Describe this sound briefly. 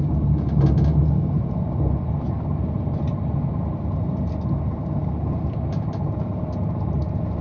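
Steady low rumble and running noise inside the passenger saloon of an Avanti West Coast Class 390 Pendolino electric train travelling at speed, with a few faint clicks scattered through it.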